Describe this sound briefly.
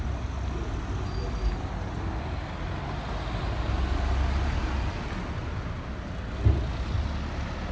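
Street traffic.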